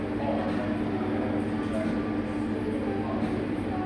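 Coffee shop ambience: a steady low hum under an indistinct murmur of distant conversation.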